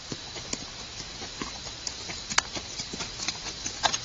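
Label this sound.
horse hooves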